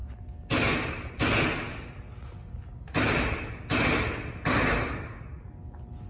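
Five sharp, echoing bangs, two and then three about three-quarters of a second apart, each ringing out for most of a second.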